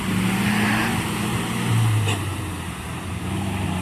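Off-road 4x4's engine revving hard as it churns through deep mud, its pitch rising and falling, over the wash of mud and water thrown up by the wheels.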